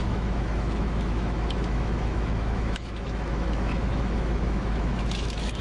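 Steady noise inside an idling car: a deep engine rumble under an even hiss, with a single sharp click about halfway through.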